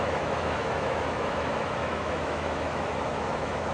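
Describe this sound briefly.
Freight train's cars rolling away on the main line: a steady rumble of steel wheels on rail that slowly fades as the rear car draws off.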